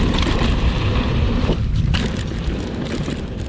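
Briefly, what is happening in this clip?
Mountain bike descending a dusty dirt singletrack at speed: heavy wind buffeting on the microphone over tyres running on dirt and the bike rattling and clicking over bumps. The noise drops away briefly a few times.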